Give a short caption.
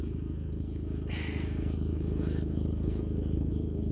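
Small utility-vehicle engine idling with a steady low hum.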